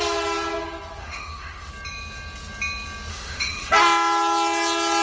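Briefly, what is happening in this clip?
Canadian National diesel locomotive's air horn sounding the long–long–short–long grade-crossing signal as the train approaches, over a steady low engine rumble.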